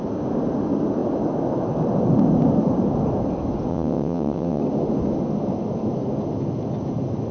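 Twin-engine jet airliner climbing out after takeoff: a low, rumbling jet-engine noise that swells about two and a half seconds in and then slowly fades as the aircraft draws away.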